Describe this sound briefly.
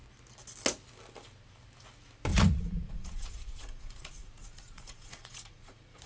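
Plastic wrapping crinkling and tearing as a jumbo pack of plastic card top loaders is opened.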